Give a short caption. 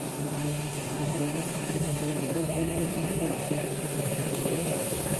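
SUDA A7S ATC CNC router running: its spindle turns a cutter through a wood-based panel sheet, giving a steady, loud machine noise with a strong high hiss over a low hum.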